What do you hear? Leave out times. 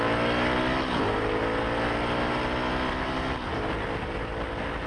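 Honda XR650R single-cylinder four-stroke engine, with a freshly rebuilt top end, an uncorked exhaust and a stage one Hot Cams camshaft.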